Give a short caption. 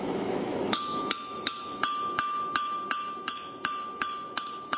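Hand hammer striking a red-hot mild steel rod held upright on an anvil, in several quick runs of blows with a short ringing note after each one.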